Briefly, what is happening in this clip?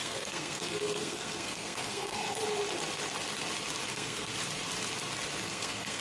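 Raw rice with shallots and cherry tomatoes frying in a pan, a steady sizzle with scattered crackles. The rice is being toasted to half-cooked before water goes in.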